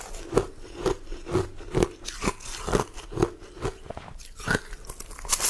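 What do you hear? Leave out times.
Close-up crunching and chewing as a hard, crystalline white sweet food is bitten into piece by piece.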